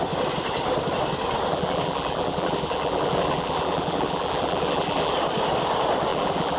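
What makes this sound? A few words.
train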